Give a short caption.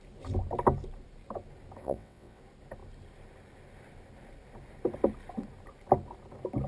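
Irregular knocks and bumps on a plastic fishing kayak while a pollack is reeled in and lifted aboard.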